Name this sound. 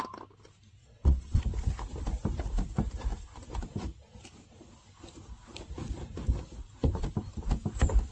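cloth wiping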